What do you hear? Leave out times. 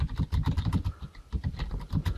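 Typing on a Rii RK100 raised-key membrane keyboard: a fast, uneven stream of key clicks.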